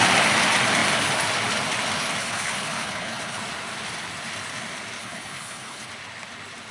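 Freight train of high-sided open wagons rolling away along the track, the wheel-and-rail noise fading steadily as the tail of the train recedes.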